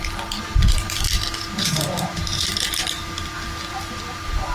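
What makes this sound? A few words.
plastic packaging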